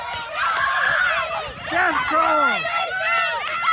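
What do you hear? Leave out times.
A group of girls shouting and cheering at once, many high-pitched voices overlapping.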